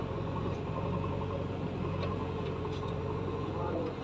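JCB 3DX backhoe loader's diesel engine running steadily while the backhoe digs soil, with a steady higher tone over the engine drone. A few faint ticks come in the second half.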